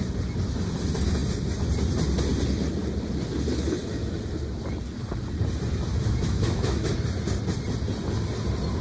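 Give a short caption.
Norfolk Southern freight train's cars (covered hoppers, boxcars and tank cars) rolling past close by: a steady loud rumble with wheels clicking over the rail joints.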